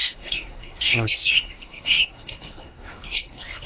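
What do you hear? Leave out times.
Green-cheeked conure giving short high chirps.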